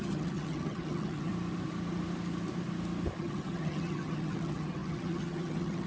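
Motorboat engine running at a steady speed, a constant droning hum with one brief knock a little past halfway.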